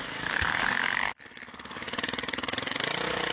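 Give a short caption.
Dirt bike engine revving hard and backing off again and again as it is ridden around a motocross track, heard close up with wind rushing over the microphone.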